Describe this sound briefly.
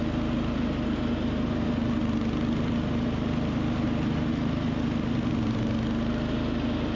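Wheel Horse 310-8 garden tractor's single-cylinder Kohler engine running steadily while driving its front-mounted snowblower through heavy, wet snow.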